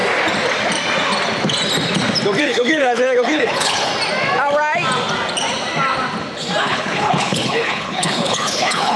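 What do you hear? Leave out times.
Indoor basketball game on a hardwood court: the ball dribbling and sneakers squeaking on the floor, with voices of players and onlookers.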